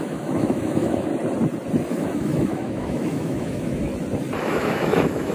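Snowboard sliding over packed snow, a steady rushing hiss, with wind noise on the microphone. The sound changes abruptly about four and a half seconds in, briefly brighter.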